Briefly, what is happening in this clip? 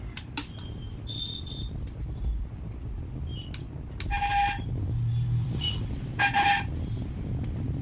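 Steady low rumble of road traffic.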